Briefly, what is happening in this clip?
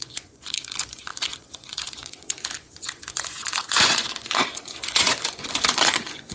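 Foil trading-card booster pack wrapper crinkling and being torn open by hand.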